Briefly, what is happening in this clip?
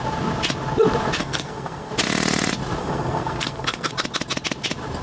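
Pneumatic upholstery staple gun firing staples through foam and fabric into a wooden sofa-arm frame.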